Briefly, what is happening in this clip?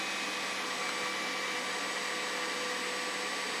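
The 80 mm electric ducted fan of a Freewing L-39 model jet, driven by an inrunner motor, running with a steady whine and rush of air.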